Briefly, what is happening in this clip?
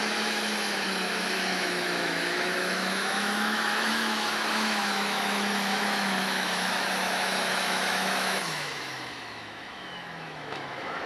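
International 1066 pro stock pulling tractor's turbocharged diesel engine running flat out under load, pulling the sled with a steady, loud drone.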